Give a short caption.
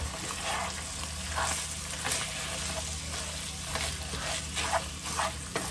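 Ground pork frying quietly in a nonstick pan.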